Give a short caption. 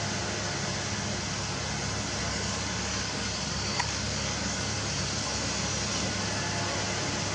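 Komatsu PC195LC excavator's diesel engine running steadily.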